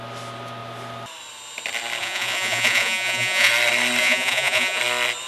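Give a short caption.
Milwaukee cordless rotary tool with a small burr bit running at high speed, its whine wavering in pitch.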